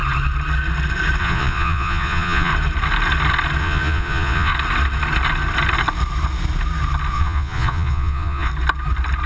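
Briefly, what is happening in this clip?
Engine of a tube-frame drift buggy, heard from on board, revving up and down again and again as the car is drifted.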